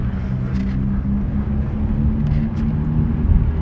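Steady low rumble of vehicle engines with a wavering hum, and a few faint ticks.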